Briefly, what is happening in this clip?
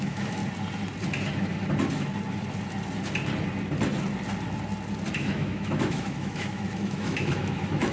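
Vertical form-fill-seal snack pouch packing machine running.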